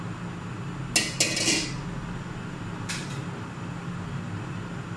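Cookware clattering on a gas stove: a few sharp clinks with a short ringing rattle about a second in, and one more click about three seconds in, over a steady low hum.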